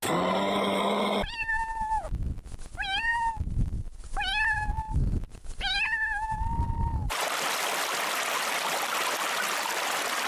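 A domestic tabby cat meows four times, each call rising at its start, the last drawn out the longest. A short low grunting call comes before the meows, and a steady watery hiss follows them.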